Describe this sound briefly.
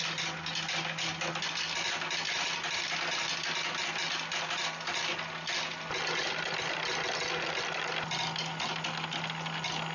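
Small balls clattering and clicking against the plastic chutes and trays of a toy water marble run, over water running and splashing, in a continuous busy patter. A steady low hum runs underneath.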